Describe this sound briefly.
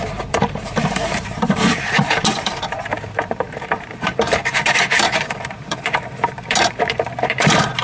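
Hand working plastic parts inside a 3D printer's enclosure.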